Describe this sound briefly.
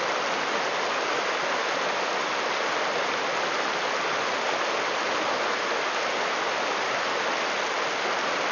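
Chalk Creek, a shallow rocky mountain creek, flowing steadily over cobbles and small rocks: an even rush of water with no breaks or changes.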